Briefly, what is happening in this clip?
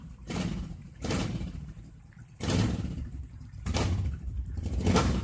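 1995 Suzuki Intruder 1400's V-twin engine through Vance & Hines pipes, revved in a string of short throttle blips.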